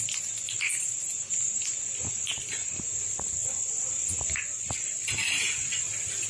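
Roasted split chickpeas (daliya) frying in hot oil in a kadhai: a steady high sizzle with scattered small crackling pops.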